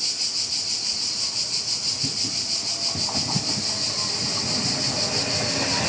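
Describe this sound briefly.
Trenitalia TPER ETR 350 (Stadler FLIRT) electric multiple unit arriving and braking to a stop. Its wheels rumble on the track and a whine falls in pitch as it slows. Over it all is a steady high buzz of summer insects.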